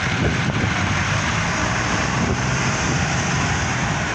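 Diesel engines of two farm tractors running hard and steady under load, a Massey Ferguson 385 towing an Al-Ghazi tractor out of deep mud on a chain.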